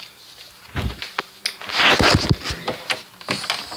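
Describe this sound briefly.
Rustling and a few knocks from a handheld phone camera being moved and handled.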